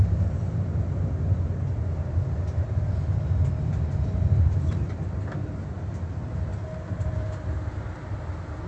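Steady low engine and road rumble heard from inside a moving bus, a little louder over the first half, with a faint steady whine and a few light rattles.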